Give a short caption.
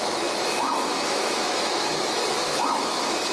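UV flatbed printer running.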